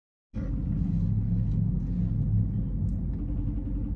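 Steady low hum of a car idling, heard inside the cabin, after a brief cut to dead silence right at the start.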